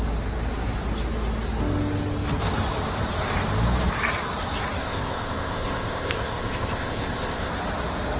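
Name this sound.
insects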